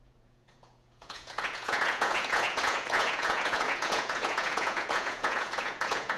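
Audience applauding. The clapping breaks out about a second in, rises quickly to a dense, steady applause and keeps going.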